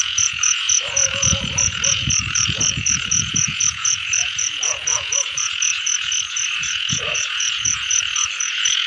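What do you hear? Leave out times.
A dense night chorus of many frogs calling together.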